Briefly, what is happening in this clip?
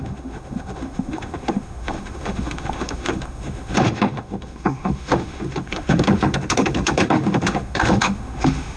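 Clicks, taps and knocks of hand tools and parts on a car door's sheet-metal inner panel.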